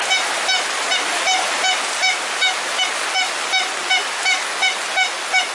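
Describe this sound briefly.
Heavy rain falling, a steady loud hiss.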